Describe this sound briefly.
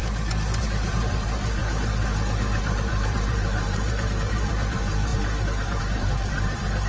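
1983 Evinrude 70 hp two-stroke outboard motor running steadily with the boat under way.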